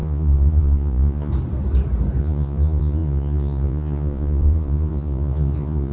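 Outdoor ambience: a steady low rumble with faint, scattered high chirps of birds.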